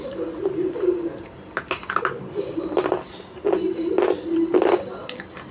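Slate pencil being bitten and chewed: about half a dozen sharp, crisp cracks spread over a few seconds. A low wavering tone runs underneath.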